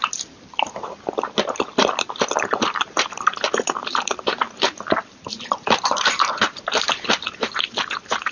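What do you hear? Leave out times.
Close-miked eating of boneless chicken feet in spicy sauce with rice: big bites, wet chewing and sharp crunching.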